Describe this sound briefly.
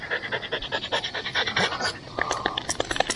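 Nova Scotia duck tolling retriever panting.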